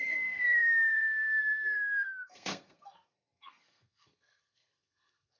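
A high whistle held for about two and a half seconds, sliding slowly down in pitch, then a single sharp bang.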